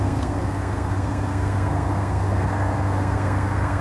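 A steady, low engine hum that runs without change.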